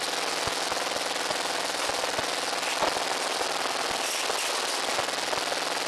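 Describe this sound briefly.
Small engine driving a rebar bending machine, running steadily and loudly, with a few sharp knocks of steel bars being bent and handled.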